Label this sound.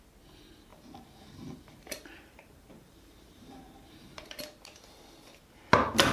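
caulking gun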